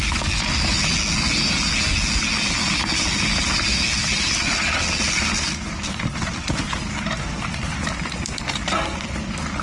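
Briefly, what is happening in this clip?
Canyon Spectral CF full-suspension mountain bike riding a dirt trail: tyres rolling over dirt and rock with a steady low rumble, and the bike rattling and knocking over bumps.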